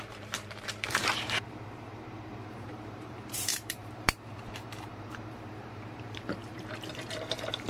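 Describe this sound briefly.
Liquid poured into a glass jar over ice, with clicks and clinks of ice against the glass, over a steady low hum.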